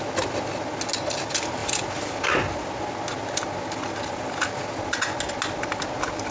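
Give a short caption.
Light scattered clicks and small scrapes of a screwdriver working the brass terminal screws of a plastic switch board while a wire is fitted.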